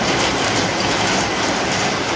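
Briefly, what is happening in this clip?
Heavy rain pouring steadily onto the street and parked cars, a dense even hiss.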